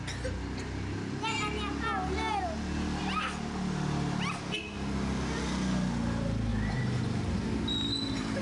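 Young children's high-pitched shouts and squeals, a few short calls with no clear words, over a steady low rumble that fades out about seven seconds in.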